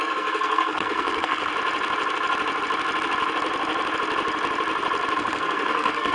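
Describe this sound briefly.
Vevor 4500 high-pressure PCP air compressor running steadily while filling an air rifle's air cylinder toward 3,000 psi: a loud, even machine hum with a strong steady tone.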